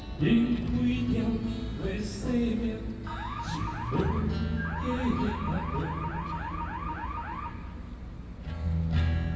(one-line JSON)
{"title": "Legislative Yuan, Taiwan - Protest songs", "date": "2013-05-26 19:18:00", "description": "Protest songs, Antinuclear, Zoom H4n+ Soundman OKM II, Best with Headphone( SoundMap20130526- 7)", "latitude": "25.04", "longitude": "121.52", "altitude": "20", "timezone": "Asia/Taipei"}